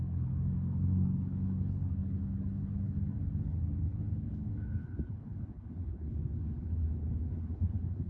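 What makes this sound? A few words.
engine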